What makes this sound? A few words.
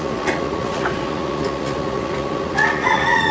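rooster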